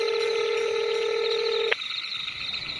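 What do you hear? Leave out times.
Telephone ringback tone: a phone call ringing out unanswered.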